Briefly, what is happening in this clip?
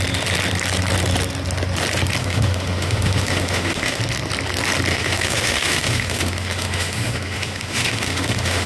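Plastic packaging bags crinkling and rustling continuously as the wrapped parts of a toy figure are handled and opened.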